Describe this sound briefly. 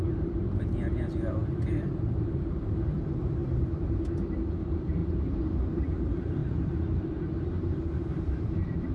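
Steady low rumble of a car's engine and tyres heard inside the cabin while driving in city traffic.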